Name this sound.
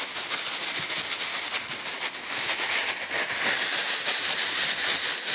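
plastic bag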